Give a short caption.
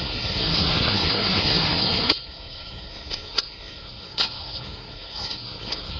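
Airsoft guns firing single shots.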